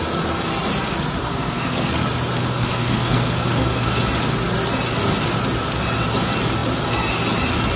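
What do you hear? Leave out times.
Crankshaft grinder regrinding a rod journal on a Volvo Penta 8.1 marine engine's crankshaft, running steadily with a low hum and coolant splashing over the journal. The journals are being ground undersize to clean up damage left by seized rod bearings.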